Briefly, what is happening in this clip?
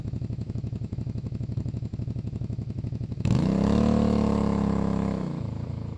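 Honda VTZ250's 90-degree V-twin with a Moriwaki slip-on exhaust.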